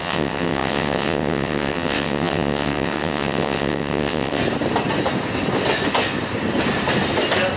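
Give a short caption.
Alishan Forest Railway narrow-gauge train running: a steady rumble with wheels clicking over the rail joints.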